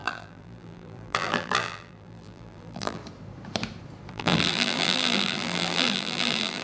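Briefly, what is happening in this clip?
A few knocks and clatters as chillies are tipped into a Philips blender jar and its plastic lid is fitted.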